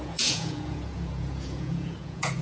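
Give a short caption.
Scattered clicks and knocks from switches and knobs being handled on a Yamaha MX-06BT mixer and Firstclass FCA3000 power amplifier.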